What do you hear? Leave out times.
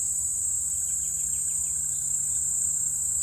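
A steady, high-pitched chorus of forest insects, with short rasping trills that come and go over it and a low hum underneath.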